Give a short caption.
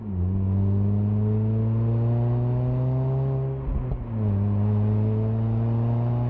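Exhaust note of a 2005 Mini Cooper S (R53) supercharged 1.6-litre four-cylinder, heard close to its centre dual tailpipes while driving.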